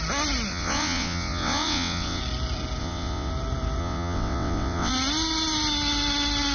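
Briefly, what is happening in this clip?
Kyosho RC truggy's small nitro glow engine running: idling steadily.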